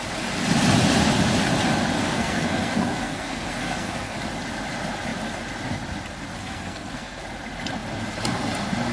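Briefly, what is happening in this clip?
Sea waves washing onto a rocky shore, swelling and falling back in repeated surges, with wind in the microphone.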